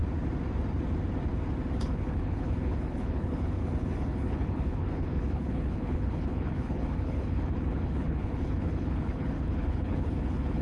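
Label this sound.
bus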